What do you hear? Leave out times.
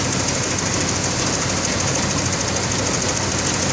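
Vintage Fahr MDL self-propelled combine harvester running under load while cutting and threshing wheat: a steady mechanical drone of engine and threshing machinery.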